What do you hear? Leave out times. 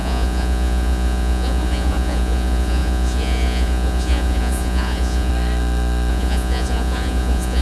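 Loud, steady electrical mains hum with a stack of overtones, unchanging throughout.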